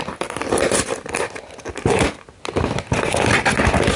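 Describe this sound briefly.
A cardboard Lego box being opened by hand: rustling and tearing of the card flaps.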